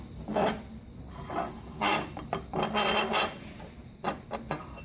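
A painted aluminum phone holder being handled and scraped against a tabletop: irregular bursts of rubbing and scraping, loudest about two to three and a half seconds in.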